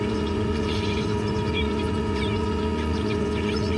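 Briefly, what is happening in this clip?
Diesel engine of heavy equipment running steadily at constant speed, a level drone with no change in pitch.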